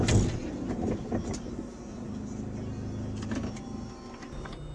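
Car driving, with steady engine and road rumble heard from inside the cabin, and a few sharp knocks, the loudest right at the start.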